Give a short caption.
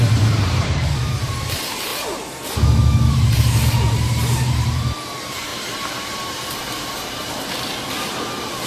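Ferrari F430's V8 engine.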